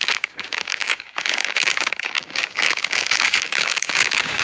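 Candy wrapper crinkling as it is handled, a dense run of small crackles that gets busier and louder from about a second in.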